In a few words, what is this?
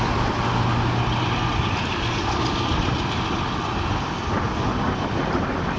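diesel locomotive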